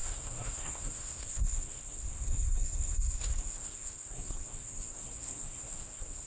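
Steady, high-pitched insect chorus, with some low rumbling about one and a half to two and a half seconds in.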